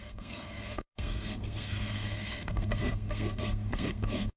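Calligraphy pen scratching across paper in long strokes, broken twice by brief pauses, with small ticks of the nib in the middle stretch.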